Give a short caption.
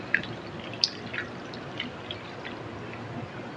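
Cooked macaroni dropped by hand into thick, creamy white sauce in a non-stick pan: scattered soft, wet splats and light ticks.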